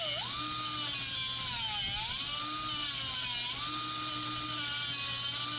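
Angle grinder grinding into a cracked weld on a metal tank: a steady high motor whine whose pitch sags several times as the disc bites into the metal and then recovers. A steady low hum runs underneath.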